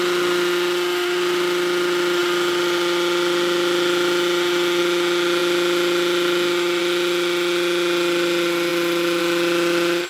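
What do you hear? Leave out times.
Ryobi P251 brushless cordless hammer drill in hammer mode, boring into a concrete block with a masonry bit, running with a steady high whine.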